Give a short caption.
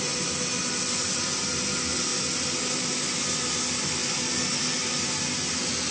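RX-200 vacuum emulsifier homogenizer mixer running: a steady loud machine drone with several held hums and a high hiss.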